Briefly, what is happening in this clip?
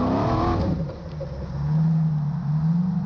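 Rock bouncer buggy's engine under load on a steep rock climb, running with a wavering pitch. The revs sweep up sharply and drop back in three bursts.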